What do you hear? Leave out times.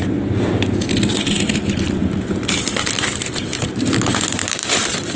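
A parcel being cut open with a craft knife and unwrapped by hand: paper and plastic wrapping crinkling and tearing, with frequent small clicks and scrapes of the blade and tape.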